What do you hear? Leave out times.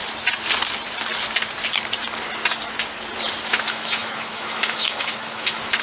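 Hand scissors snipping grapevine tendrils off the vine.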